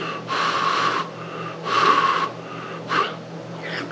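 A man blowing out sharp puffs of breath through his mouth to cool a hot bite of chicken: three long puffs and a short one near the end.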